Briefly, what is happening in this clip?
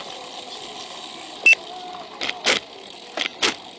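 Riding noise from a camera on a moving bicycle in city traffic: steady road and wind noise with distant vehicle engines.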